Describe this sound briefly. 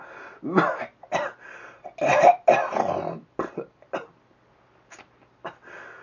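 A man's coughing fit: a string of coughs and throat clearing in irregular bursts, growing fainter and more spaced out.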